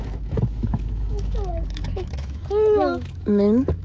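Short bursts of speech and murmured vocal sounds, with two clearer utterances about three seconds in, over a low steady hum in a car cabin.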